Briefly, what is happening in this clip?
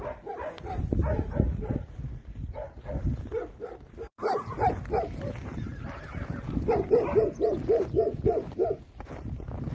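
A dog barking off camera in quick runs of short yaps.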